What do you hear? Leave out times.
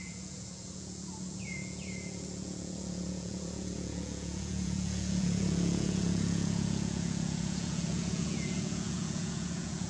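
Outdoor ambience.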